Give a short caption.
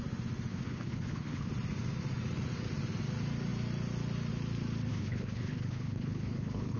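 Small motorcycle engine running steadily close to the microphone while riding, a low rapid pulsing drone with road and wind hiss over it.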